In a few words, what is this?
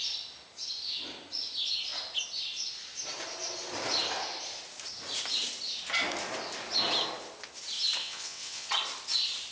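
bird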